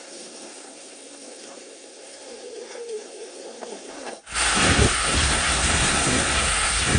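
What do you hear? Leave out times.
Oxy-fuel cutting torch hissing steadily as it burns through thick steel plate to form an axe bevel.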